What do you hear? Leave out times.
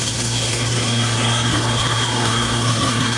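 Engine of a Sullivan portable screw air compressor running steadily under test after repair, with a high hiss over it.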